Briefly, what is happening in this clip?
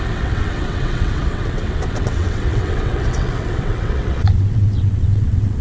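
Jet airliner on approach to JFK flying low overhead.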